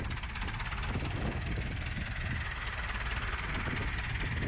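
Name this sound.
tractor engine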